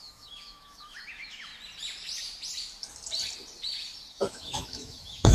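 Small birds chirping over and over in the background, short quick falling notes, with a single thump near the end.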